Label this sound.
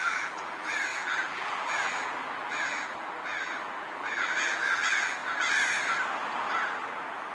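crow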